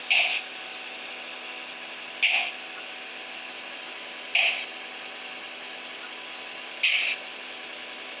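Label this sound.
model locomotive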